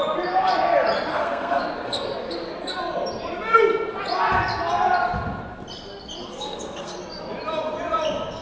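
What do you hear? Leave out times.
Basketball game in a gym: a ball bouncing on the hardwood floor with sharp clicks and knocks, amid indistinct shouting from players and coaches, all echoing in the large hall.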